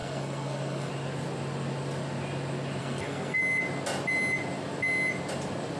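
IFB convection microwave oven running on its microwave-grill setting with a steady hum that stops about three seconds in as the cooking cycle ends. Three short high beeps follow to signal that cooking is done.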